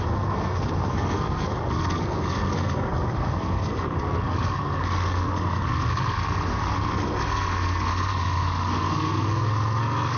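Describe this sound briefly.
A motor vehicle's engine running on the move, with steady road and wind noise.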